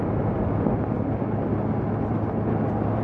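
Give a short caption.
Honda CBR650R inline-four engine running at a steady, moderate speed under wind and road noise.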